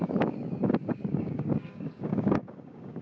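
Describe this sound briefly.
A radio-controlled stick model airplane's engine drones steadily high overhead.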